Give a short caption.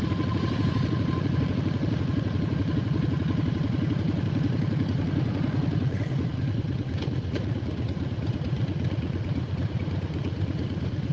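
A 20-year-old Harley-Davidson Softail Standard's V-twin engine running steadily as the motorcycle rides along the road, heard from on the bike.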